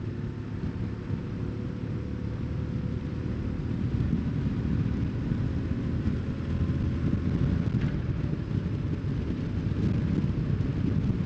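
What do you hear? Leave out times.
BMW R1150GS boxer twin running on the road, with wind buffeting the microphone.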